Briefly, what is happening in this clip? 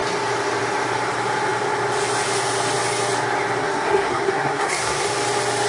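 Small bench power saw running steadily.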